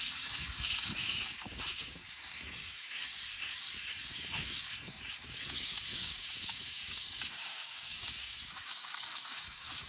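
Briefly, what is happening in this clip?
Handheld steam cleaner jetting steam from its nozzle.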